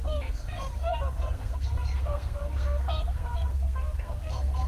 Dumfries, UK - whooper swan and jackdaw soundscape ...
whooper swan and jackdaw soundscape ... dummy head with binaural in ear luhd mics to olympus ls 14 ... bird calls from ... shoveler ... wigeon .. snipe ... lapwing ... canada teal ... blackbird ... crow ... rook ... wren ... blue tit ... great tit ... huge jackdaw flock circling from 39 mins on ... time edited unattended extended recording ...